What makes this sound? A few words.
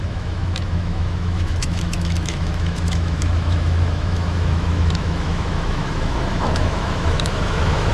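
vehicle engine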